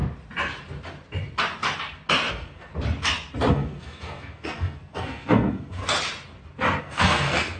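Old wooden floorboards being levered up and broken out with a long bar: repeated sharp cracks, knocks and clattering of wood, roughly one or two a second and uneven.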